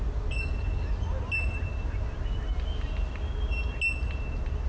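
Short high-pitched pings or beeps, roughly one a second, the loudest about four seconds in, over a steady low rumble.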